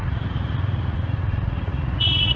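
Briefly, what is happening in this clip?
TVS Apache RTR 200 4V's single-cylinder engine running steadily while the bike rides along.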